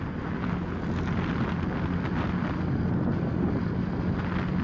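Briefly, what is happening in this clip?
Small motorcycle engine running steadily at road speed, heard from the bike itself, with wind buffeting the microphone.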